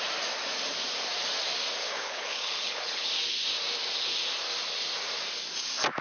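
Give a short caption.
Shower spray running onto a body and swimsuit.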